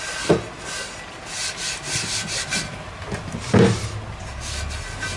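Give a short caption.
A cloth rubbing seasoning paste onto a cast-iron Dutch oven lid in repeated scrubbing strokes.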